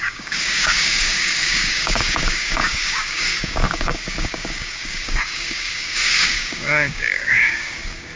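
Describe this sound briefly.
Wind buffeting the action camera's microphone in repeated loud surges, mixed with rustling and sharp snaps of an Edel Power Atlas paraglider wing's nylon fabric and lines as it is kited overhead.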